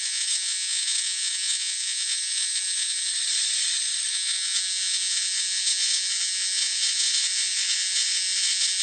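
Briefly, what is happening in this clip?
End mill on a milling machine cutting the side of a metal block: a steady, high-pitched cutting hiss and whine as chips are thrown off.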